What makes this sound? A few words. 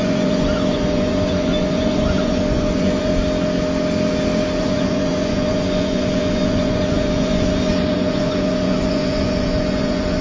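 laser cutter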